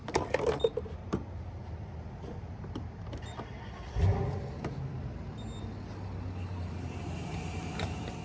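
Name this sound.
truck engine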